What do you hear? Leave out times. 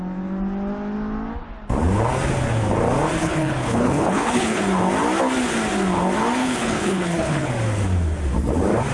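A car engine revving, its pitch repeatedly climbing and falling, with steadier stretches of held engine speed in between.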